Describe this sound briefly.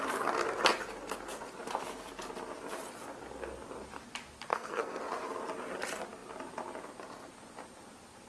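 A plastic ball rolling and rattling around the track of a circular plastic cat track toy as a cat bats it, with sharp clicks of paw and ball on the plastic.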